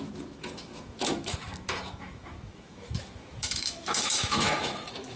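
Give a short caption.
Scattered clicks and metallic clatter from a screwdriver and the sheet-metal frame and parts of a washer-dryer cabinet being worked on and handled.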